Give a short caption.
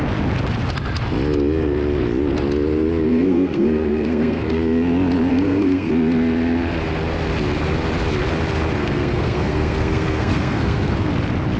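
Yamaha YZ250F four-stroke single-cylinder motocross engine under hard riding, its pitch rising and falling over and over as the throttle is worked and gears are changed.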